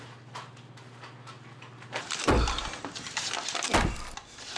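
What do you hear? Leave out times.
A wooden door being forced.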